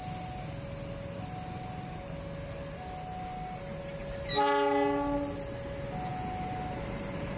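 KAI diesel locomotive approaching and passing close, its running a steady low rumble. About four and a half seconds in it gives one blast of its multi-note horn, lasting about a second. A two-note tone alternates steadily in the background.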